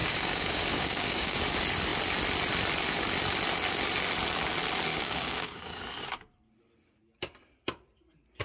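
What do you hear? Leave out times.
Electric impact wrench hammering on a rusted wheel-hub axle nut through a socket, trying to break it loose.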